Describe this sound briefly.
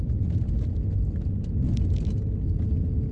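Steady low rumble of a car driving along a mountain road: engine and tyre noise.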